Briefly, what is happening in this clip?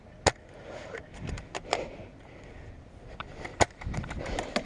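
About half a dozen sharp clacks over rustling movement noise on an airsoft field.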